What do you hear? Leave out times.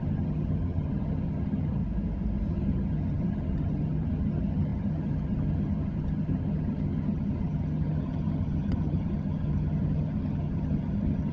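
Steady low rumble inside the cabin of a Boeing 737-800 taxiing, its CFM56-7B jet engines at low taxi power, with a faint steady whine over it.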